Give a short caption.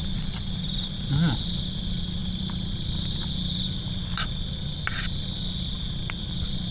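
Steady outdoor insect chorus: several high, continuous trilling tones, one of them pulsing, over a low rumble, with a few light clicks scattered through.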